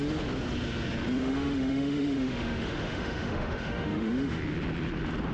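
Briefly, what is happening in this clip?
Two-stroke dirt bike engine at race pace, heard from on the bike, its pitch climbing and dropping again and again as the rider accelerates, shifts and rolls off through the course.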